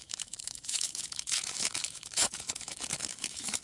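A foil card pack being torn open by hand, the wrapper crinkling in a quick run of crackles, loudest about two and a half seconds in.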